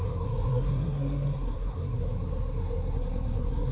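Kawasaki Z900RS inline-four engine running at low revs as the motorcycle rolls along slowly, with a brief dip about two seconds in.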